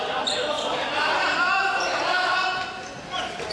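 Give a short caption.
Basketball game sounds in a large, echoing sports hall: a ball bouncing on the court, players' shoes squeaking on the floor, and players' voices calling out.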